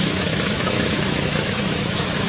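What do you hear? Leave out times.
Steady outdoor background noise: a low rumble with a hiss over it, swelling a little now and then, and a few faint ticks.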